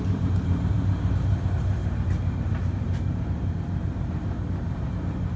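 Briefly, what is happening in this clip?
Basement furnace running.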